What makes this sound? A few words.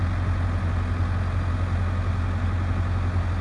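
telehandler engine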